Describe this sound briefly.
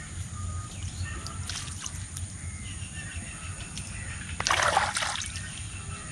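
Water sloshing and splashing around a mesh ring-net fish trap being handled in shallow water, with several short splashes.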